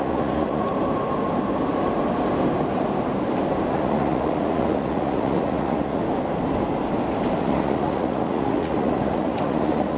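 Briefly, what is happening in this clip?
Several trains running together on parallel tracks, Mumbai suburban EMU locals and a long-distance passenger train: a loud, steady rumble of wheels on rails.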